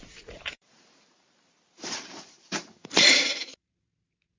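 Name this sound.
dog licking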